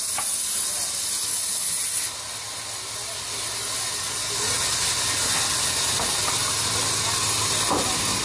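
Sawmill band saw cutting a timber plank: a loud, high hiss that stops abruptly about two seconds in, after which the saw runs on with a low hum. Wood knocks sharply a few times.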